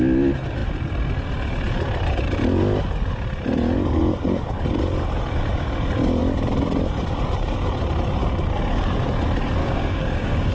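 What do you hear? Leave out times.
KTM 300 XC-W TPI's fuel-injected single-cylinder two-stroke engine being ridden, its revs rising and falling over and over with the throttle, with brief drops where the throttle is shut.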